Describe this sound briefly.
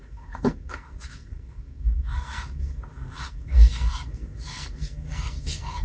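Tailor's chalk scratching along the edge of a cardboard template onto wool jacket fabric, a series of short, faint strokes. A couple of dull low bumps come in between.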